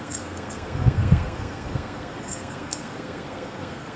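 Grooming shears snipping along the edge of a dog's ear: a few faint, short clicks of the blades, shears the groomer thinks are getting a little dull. A couple of soft low thumps come about a second in.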